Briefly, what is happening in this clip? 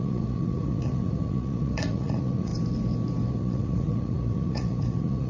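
Small, irregular metallic clicks of a dimple pick moving the pins of a Mul-T-Lock Interactive+ pin-in-pin dimple lock with serrated drivers, while it is held under tension. A steady low hum runs underneath.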